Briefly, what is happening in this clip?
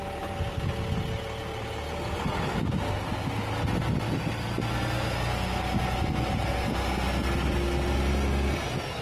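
International 530 8.7-litre inline-six diesel in a dump truck, running at a steady idle.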